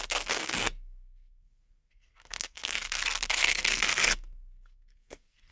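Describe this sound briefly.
Velcro hook-and-loop fastener being peeled apart, fabric pieces ripped off their backing again and again: about nine long, crisp rasping rips with short pauses between them.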